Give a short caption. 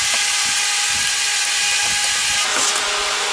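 Steel pipe clamps being set and tightened during a woodworking glue-up.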